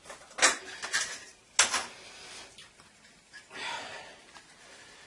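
Handling noise of metal plumbing fittings while PTFE thread tape is put on a fitting: a few sharp clicks and knocks, the loudest about one and a half seconds in, then a softer rustle.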